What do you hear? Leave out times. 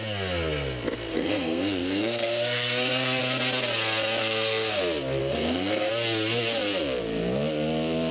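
Dirt bike engine pulling away and riding on, its pitch rising and falling over and over as the rider works the throttle and gears.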